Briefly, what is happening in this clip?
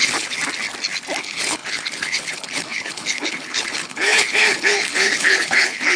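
A group of mallard ducks quacking over and over on the water.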